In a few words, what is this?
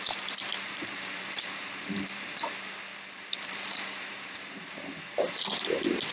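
card pack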